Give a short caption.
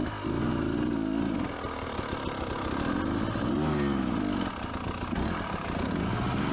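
Motorcycle engine under way, revving up and dropping again and again as the rider accelerates and shifts or backs off.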